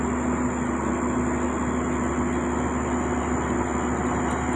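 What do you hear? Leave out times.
Diesel engine of heavy road-construction machinery running steadily under load.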